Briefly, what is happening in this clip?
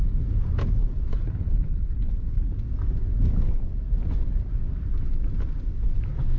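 Maruti Suzuki Ignis heard from inside the cabin, crawling in first gear over a rough, rocky dirt road. A low engine and road rumble runs steadily, broken by frequent knocks and rattles as the car jolts over stones.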